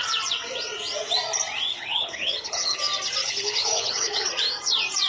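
Domestic canary singing: fast runs of repeated high sweeping notes and trills, thinning briefly midway and growing dense again near the end.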